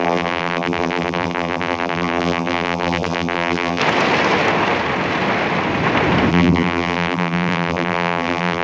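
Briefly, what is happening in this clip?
Heavy thunderstorm rain pouring down steadily.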